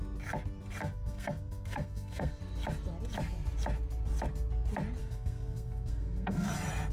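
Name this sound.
knife chopping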